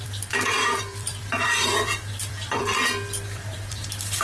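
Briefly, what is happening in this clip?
Spatula scraping and tapping on a nonstick griddle pan in about seven short strokes while a patisapta crepe fries with a light sizzle, over a steady low hum.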